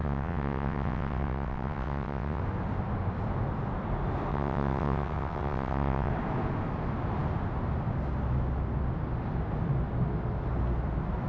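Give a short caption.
Steady road traffic noise from the elevated freeway ramps overhead.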